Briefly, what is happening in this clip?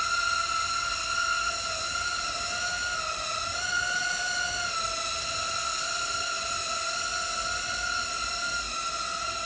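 Small hand-controlled UFO-style toy drone hovering, its propellers giving a steady high whine that wavers slightly in pitch.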